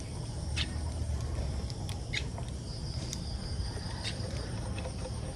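Sparrows giving short, scattered high chirps, about half a dozen in a few seconds, over a steady faint high hiss.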